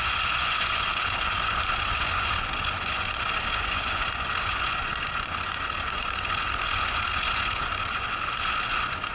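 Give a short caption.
Air rushing over the microphone in paraglider flight: a steady hiss with a ringing whistle and a low rumble.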